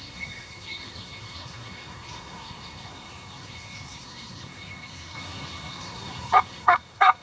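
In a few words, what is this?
turkey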